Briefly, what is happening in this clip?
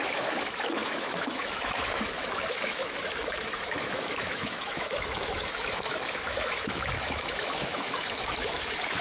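Shallow stream trickling steadily, with many small irregular splashes as two Akita inu dogs wade through the water.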